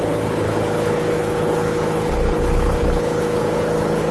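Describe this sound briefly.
OKK HMX-6000 horizontal machining center milling metal: a 125 mm face mill cutting at 500 rpm gives a loud, steady cutting tone.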